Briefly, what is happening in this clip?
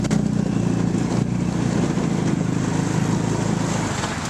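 Small engine of an open motor vehicle running steadily at a constant pitch while it drives along, with wind rushing over the microphone.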